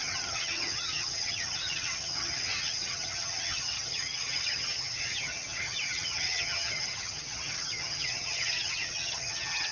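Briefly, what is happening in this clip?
Wildlife ambience: a steady high-pitched drone under scattered bird chirps.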